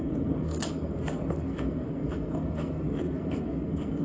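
Raw radish being chewed: a run of crisp crunches, about three a second.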